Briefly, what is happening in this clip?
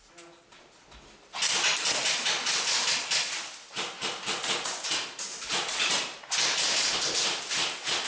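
Airsoft guns firing on full auto, a rapid clatter of shots.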